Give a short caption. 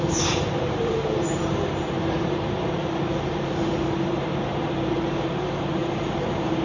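Docklands Light Railway train running, heard from inside the car: a steady hum and rail noise, with a motor whine that glides up and down in pitch as the train speeds up and slows.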